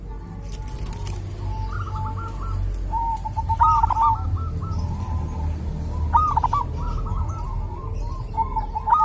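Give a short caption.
Zebra dove (perkutut) singing.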